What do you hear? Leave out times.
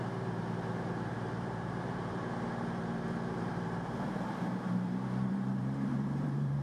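Class 221 Voyager diesel-electric unit's underfloor Cummins diesel engines running as the train moves along the platform.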